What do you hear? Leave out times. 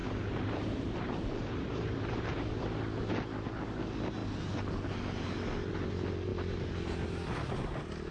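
Dirt bike engine running on the move, heard from on board, its revs rising and falling slightly, with frequent short knocks and rattles as the bike goes over the rough, rutted track.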